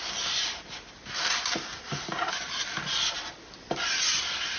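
Small paper cards being slid from a pile and set down one by one on a wooden tabletop: faint rustling rubs with several soft taps.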